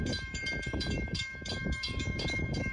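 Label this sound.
crossing bell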